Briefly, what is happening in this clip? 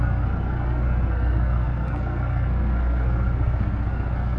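John Deere 310SC backhoe loader's diesel engine running steadily, a deep, even drone with no breaks.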